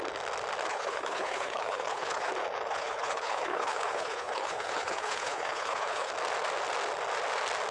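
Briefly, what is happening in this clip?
Wind rushing over the microphone of a handlebar-mounted camera on a road bike moving at speed, a loud steady rush with no breaks.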